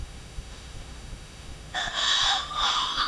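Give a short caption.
A large, heavy coffee-table book page being lifted and turned by hand.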